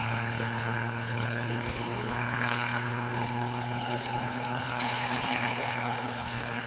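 A steady low hum that holds one even pitch throughout, with fainter higher tones above it.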